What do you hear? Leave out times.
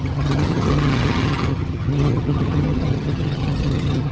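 Motorcycle engines rumbling, a continuous low drone of many bikes running in the street.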